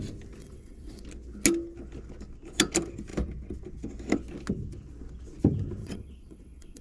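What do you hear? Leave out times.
Hands handling wiring in a heat pump's electrical compartment: rustling of wires and sleeves with scattered clicks and taps of wire ends and metal.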